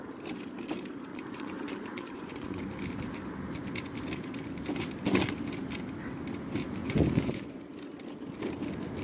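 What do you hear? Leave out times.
Electric mobility scooter riding over pavement: a steady hum from its motor and wheels, with several sudden knocks and jolts as it rolls over bumps and curb edges.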